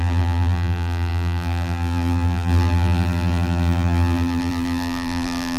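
Massey Ferguson tractor's diesel engine running under load while pulling a disc harrow through soft soil. The engine note deepens and gets louder about two and a half seconds in as it works harder.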